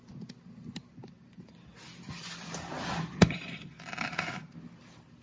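Handling noise from tools and bolt hardware being picked up and moved: scraping and rustling with a few light ticks, and one sharp click about three seconds in.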